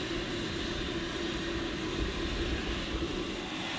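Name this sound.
jet engine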